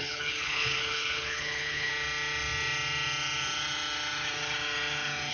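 Electric beard trimmer switched on, its motor spinning up and then running with a steady buzz.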